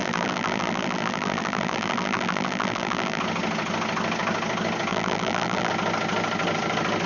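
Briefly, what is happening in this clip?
Inboard marine diesel engine idling steadily just after being started.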